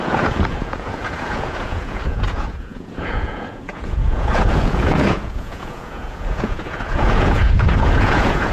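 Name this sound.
skiing wind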